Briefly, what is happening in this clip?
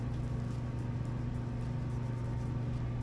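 Steady low hum of a ship's machinery: a deep, even drone with a fainter overtone above it.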